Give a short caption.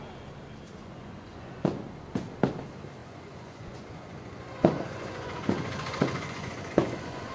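Hammer blows on a brick wall being demolished by hand: about a dozen sharp, irregular knocks of brick and masonry.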